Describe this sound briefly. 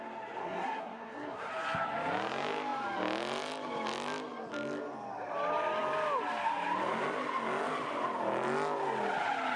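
Car doing donuts.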